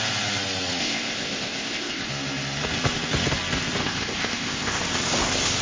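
An engine running steadily, with a rattle of short ticks and knocks joining it about halfway through.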